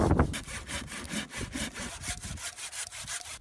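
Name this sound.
saw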